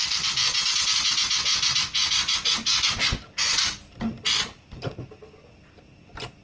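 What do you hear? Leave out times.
Female sirtu giving a harsh, rapid rattling chatter of the 'konslet' kind, coarse and kingfisher-like.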